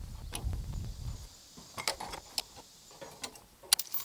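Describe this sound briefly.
Steel farm jack being worked by its lever: scattered sharp metallic clicks as its pins come out of and drop into the holes of the bar.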